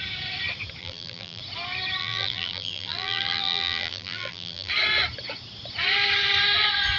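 Animal calls: several drawn-out, bleat-like cries with quicker chirps among them, overlapping and coming and going.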